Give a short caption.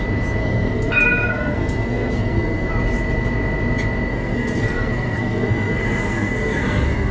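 Edinburgh tram (CAF Urbos) running along street track, heard from the driver's cab.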